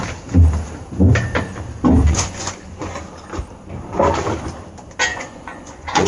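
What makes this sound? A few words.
engine stand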